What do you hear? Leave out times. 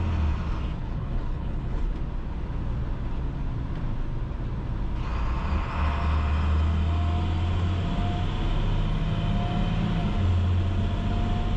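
A school bus's International MaxxForce DT inline-six diesel running while driving, its engine note rising and dropping several times.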